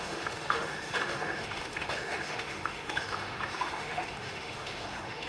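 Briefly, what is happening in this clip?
Water running and dripping into the shallow reservoir held back by a model sand dam.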